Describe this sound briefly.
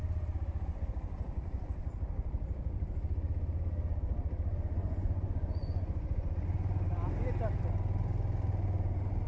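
Motorcycle engine running at low speed on a rough dirt track, with a strong, continuous low rumble.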